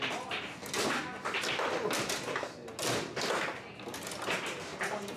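Foosball table in fast play: a quick, irregular run of sharp knocks and thuds as the ball is struck by the rod men and bangs off the table.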